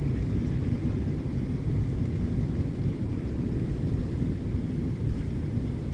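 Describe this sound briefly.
Steady low rumble inside the cabin of an Embraer 175 jet, its two turbofan engines at takeoff thrust during the takeoff roll.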